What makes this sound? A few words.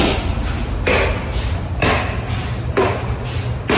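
footsteps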